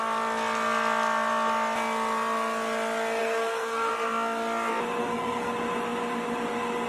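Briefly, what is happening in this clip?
Thickness planer running and cutting planks, a steady pitched machine hum over the noise of the cut.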